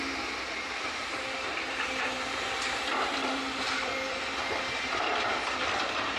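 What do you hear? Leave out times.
Sumitomo hydraulic excavator's diesel engine running steadily, starting after a short silence, with several bursts of scraping and clattering soil and stones as the bucket digs.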